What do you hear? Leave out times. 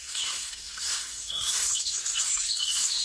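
Wild birds calling and singing.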